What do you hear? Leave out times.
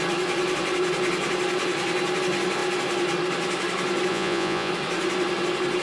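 Merguez sausages, white beans and egg sizzling gently in a de Buyer iron pan, over a steady hum.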